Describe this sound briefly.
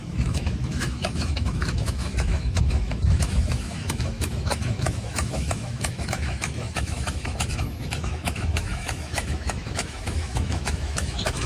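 Golden snub-nosed monkey chewing orange close to the microphone: a dense run of wet clicks and smacks over a low rumble.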